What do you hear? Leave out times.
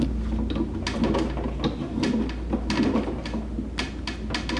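A small Ridgid tubing cutter being turned around a copper pipe, its cutting wheel and rollers making rapid, irregular clicks as it scores through the tube.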